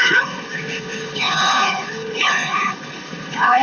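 A young girl crying in fear: a run of high, wavering wails with short gaps between them, loudest at the start and again near the end.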